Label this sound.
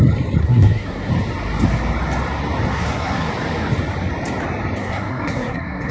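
traffic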